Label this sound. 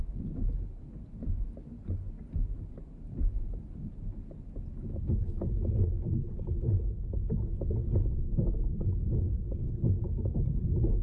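wind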